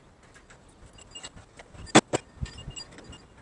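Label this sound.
drill press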